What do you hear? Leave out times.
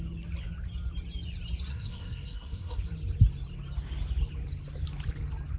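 Outdoor ambience.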